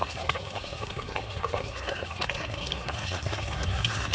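Thick chicken gravy simmering in a pan on the stove, bubbling with many small irregular pops as it reduces.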